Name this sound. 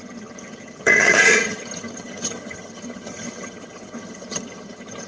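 pot lid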